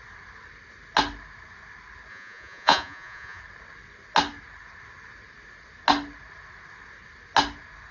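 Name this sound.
metronome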